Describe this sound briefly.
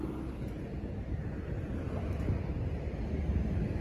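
A passing vehicle.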